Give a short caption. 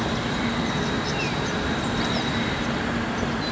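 Outdoor park ambience.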